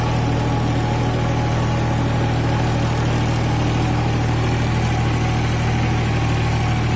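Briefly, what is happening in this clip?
Tractor's diesel engine running steadily with a deep, even drone and no change in speed, pulling a peanut digger through the crop.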